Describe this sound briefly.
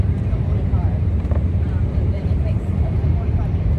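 Jet airliner cabin noise as the plane rolls along the runway for takeoff.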